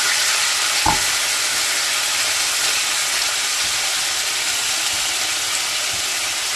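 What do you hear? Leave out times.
Raw beef cubes searing in hot oil in a frying pan, a steady sizzle throughout.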